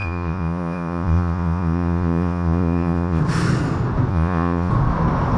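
Motorcycle engine running at low speed in traffic, a steady hum over road and wind noise. A short hiss about three and a half seconds in.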